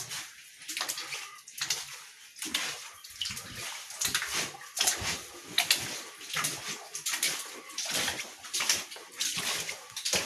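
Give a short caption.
Footsteps wading and splashing through shallow water on a mine tunnel floor: a run of irregular splashes and sloshes at walking pace.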